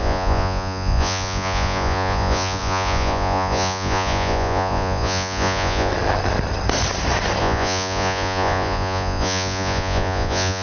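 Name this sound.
fireworks battery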